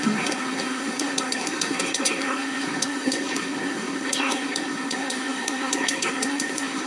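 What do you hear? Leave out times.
Knife chopping potato into cubes on a plastic cutting board: irregular sharp taps, sometimes a few in quick succession, over a steady background hum.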